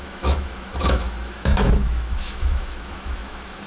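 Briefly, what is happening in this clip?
Fabric scissors cutting through two layers of cotton pocketing: irregular sharp snips and blade clicks, with low knocks and rumble from the cloth and scissors being handled on the table.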